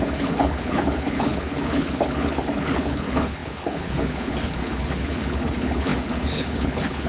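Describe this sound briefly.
Composite slowpitch softball bat being turned through a hand-operated bat roller for break-in: light, irregular ticking and crackling as the barrel rolls under pressure, over a steady low hum.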